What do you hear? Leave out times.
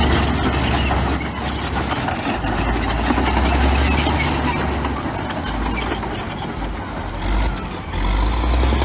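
Heavy diesel earthmoving machinery running under load: a deep engine drone that eases off and picks up again, with scattered high squeaks and clinks over it.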